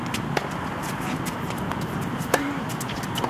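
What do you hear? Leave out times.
Tennis ball struck by rackets in a rally.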